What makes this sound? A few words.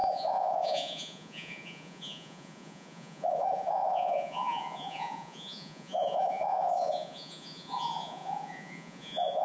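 dove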